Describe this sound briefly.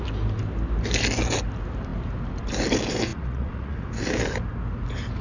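Jajangmyeon noodles slurped up hard from the bowl, sucked in like a vacuum cleaner.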